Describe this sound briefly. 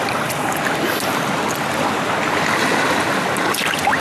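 Shallow water lapping and trickling over rock, with scattered wet squelches and clicks from a knife and hands working a sea cucumber.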